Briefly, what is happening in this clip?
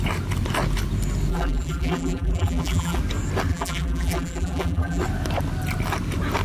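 Chewing and lip smacking with scattered sharp clicks as grilled catfish is picked apart by hand and eaten.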